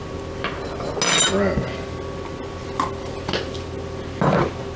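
Metal teaspoon clinking against a ceramic mixing bowl and knocking on the countertop: a few separate sharp clinks, one ringing about a second in, the loudest knock about four and a half seconds in.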